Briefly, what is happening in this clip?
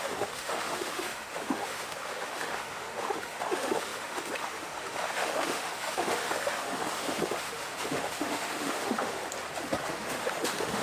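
Water splashing and sloshing as people wade and lunge through a shallow stream, over the rush of the flowing water.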